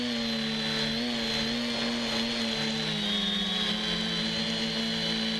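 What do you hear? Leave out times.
FPV quadcopter's electric motors and propellers running, picked up by the camera on the craft itself.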